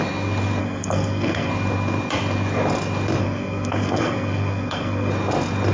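Wooden spoon stirring thick yogurt sauce with dumplings in a pot, with faint, irregular knocks of the spoon against the pot. A low steady hum runs underneath.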